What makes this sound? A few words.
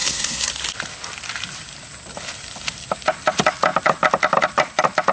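cleaver chopping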